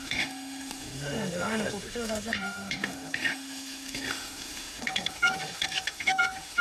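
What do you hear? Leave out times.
A spoon stirring in a pan and knocking against its sides many times, irregularly, while food sizzles in hot oil: the base of a fish curry being fried.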